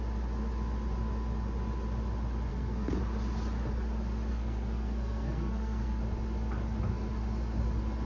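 A steady mechanical hum with a constant low drone, with a single short knock about two and a half seconds in.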